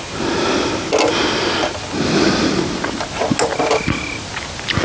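A man breathing heavily in and out through the nose close to a clip-on microphone, about one breath a second, with two sharp clicks, one about a second in and one about three and a half seconds in.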